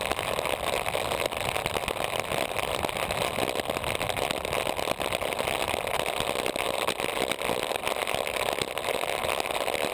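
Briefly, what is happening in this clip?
Steady rush of wind on the camera mic and roar of urethane wheels rolling on asphalt as a downhill gravity board descends at speed, near 50 mph.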